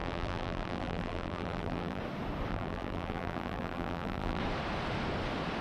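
Ocean surf washing in over a beach, a steady rushing noise, with wind buffeting the microphone.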